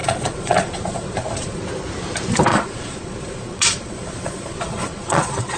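Small metal project box being worked open by hand on a workbench: three sharp clicks about a second or more apart, with a few faint taps between.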